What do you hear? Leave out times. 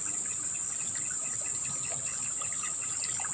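Steady high-pitched drone of insects.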